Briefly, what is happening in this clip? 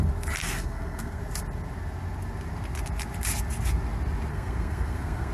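Low, steady rumble of a car driving slowly through a flooded street, heard from inside the cabin.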